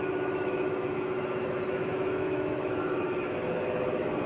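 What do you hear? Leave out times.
Air compressor running steadily as it fills, together with the automatic mask-making machine, a continuous drone with several held tones.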